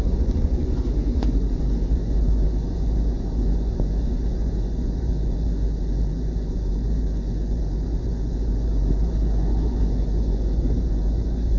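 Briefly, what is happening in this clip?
Western Star garbage truck's diesel engine idling steadily.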